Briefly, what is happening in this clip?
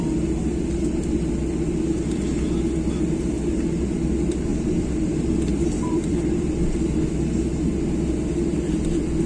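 Steady low drone inside the cabin of a Boeing 737 airliner taxiing: jet engines at low power and cabin air blending into an even rumble.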